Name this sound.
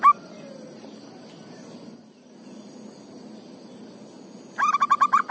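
zebra dove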